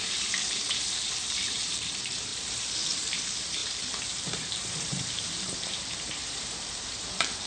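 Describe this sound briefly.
Flour-coated chicken wings deep-frying in a wok of hot oil, a steady sizzle, with several sharp clicks of metal tongs against the stainless steel bowl of dredged wings.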